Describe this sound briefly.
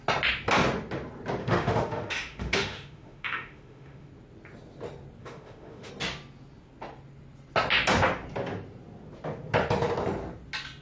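Pool balls being shot.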